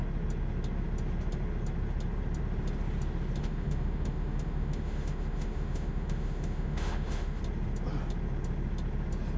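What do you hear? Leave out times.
Semi truck's diesel engine idling steadily, heard from inside the cab, with the truck stopped.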